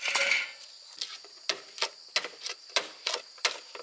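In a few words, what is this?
tapping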